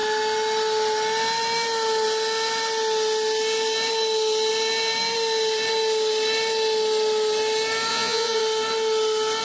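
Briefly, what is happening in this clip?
Vacuum cleaner running, its corrugated hose and nozzle sucking dust and sand from car floor carpet: a loud steady motor whine over rushing air, the pitch wavering slightly.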